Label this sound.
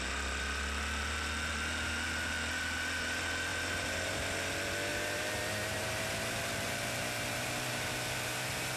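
motorized bicycle engine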